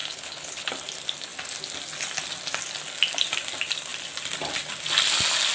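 Masala-coated fish steaks shallow-frying in oil on a tawa: a steady sizzle with scattered crackling pops. The sizzle grows louder about five seconds in, as a metal spatula turns the fish.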